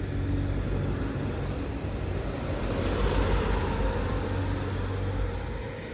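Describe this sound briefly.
A tram running past on its rails.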